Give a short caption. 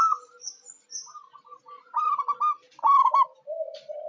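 Zebra dove (perkutut) cooing.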